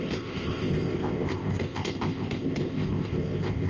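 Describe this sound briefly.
Two coupled Class 707 Desiro City electric multiple units pulling away and passing close by, their wheels clacking irregularly over rail joints and points above a steady rumble, with a faint whine from the electric traction motors.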